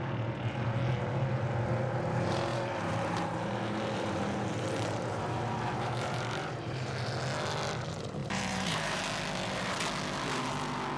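A pack of LMP3 prototype race cars, each with a Nissan V8, running hard past the fence at the start of the race. Many engines sound together, overlapping, and the pack eases away slightly near the end.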